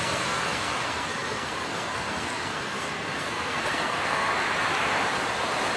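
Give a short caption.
A hot-meal vending machine runs with a steady whirring noise while it heats a meal.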